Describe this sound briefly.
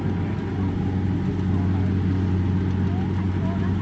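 Combine harvester's diesel engine running steadily.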